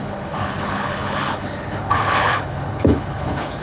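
Two short puffs of breath blown through a straw to push wet alcohol ink across a card, followed by a sharp knock about three seconds in.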